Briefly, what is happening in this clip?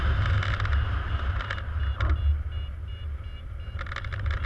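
Wind rushing and buffeting over the microphone in paraglider flight, swelling and easing in gusts.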